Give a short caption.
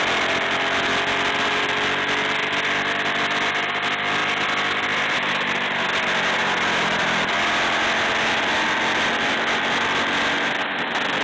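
Mini bike's small engine running at road speed, heard loud and close from the bike. Its pitch steps up and down a few times with throttle over a steady rushing noise.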